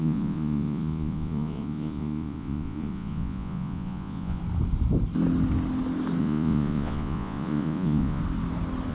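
A steady low mechanical hum from a running motor. It fades out about three seconds in and comes back about two seconds later.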